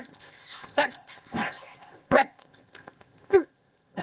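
A dog barking, several short single barks about a second apart.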